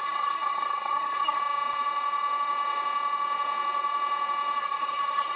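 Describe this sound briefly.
Vintage Karger lathe running from a VFD-driven motor, giving a steady high-pitched whine made of several even tones, while a twist drill bores into the spinning metal workpiece.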